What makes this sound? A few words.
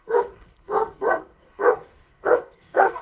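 dog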